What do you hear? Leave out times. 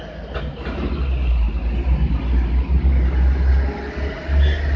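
Lorries and buses driving round a hairpin bend, their heavy diesel engines rumbling loudly as each passes.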